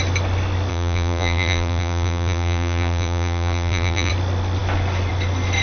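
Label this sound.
metal chain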